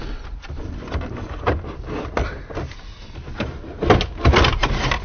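Plastic dash bezel being handled and pulled away from the dash while its wiring harness connectors are unplugged: scattered plastic rustles and clicks, with two sharper knocks about four seconds in.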